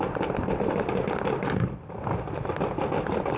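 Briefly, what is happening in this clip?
Fireworks display.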